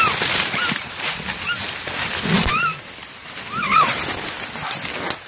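Coonhounds fighting a caught raccoon in leaf litter: a few short, high, arching cries and yelps over scuffling, with a knock about two and a half seconds in and a sharp click near the end.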